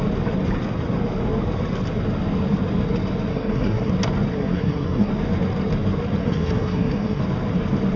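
Small battery-powered boat under way in rolling waves: a steady rush of water and wind noise with a low, even hum underneath.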